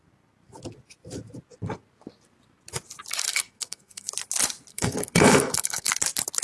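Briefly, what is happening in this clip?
Foil wrapper of a baseball card pack being torn open and crinkled in several bursts.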